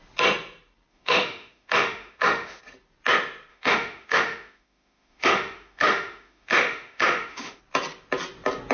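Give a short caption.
Chinese cleaver chopping onto a wooden board, each stroke a sharp knock with a ringing metallic tail.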